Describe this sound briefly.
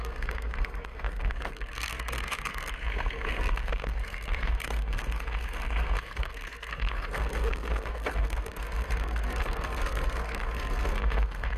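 Cyclocross bike riding fast over bumpy grass and dirt, its frame and drivetrain rattling continuously, with a steady low rumble of wind buffeting the handlebar-mounted camera's microphone.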